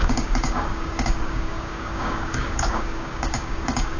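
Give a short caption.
Scattered, irregularly spaced clicks of a computer mouse and keyboard as curves are selected, over a faint steady hum.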